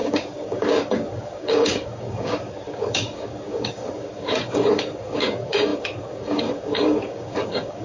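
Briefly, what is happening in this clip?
Handling noise.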